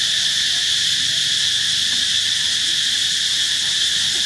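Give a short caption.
Chorus of insects droning steadily at a high pitch.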